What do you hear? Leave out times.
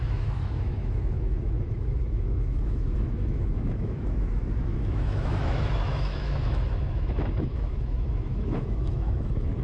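Steady low wind and road noise on the microphone of a bike-mounted camera while riding, with a few vehicles passing.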